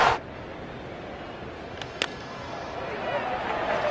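Loud ballpark crowd and broadcast sound cuts off abruptly just after the start, leaving faint stadium crowd murmur. A single sharp crack comes a little over two seconds in, and the murmur swells slightly near the end.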